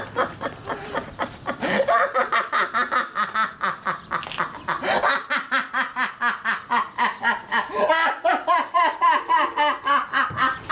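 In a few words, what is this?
laughter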